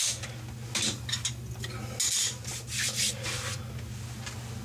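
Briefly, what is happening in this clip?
Tools and plumbing parts being handled and set down: irregular clinks, clatters and rubbing, several sharp knocks spread through, over a steady low hum.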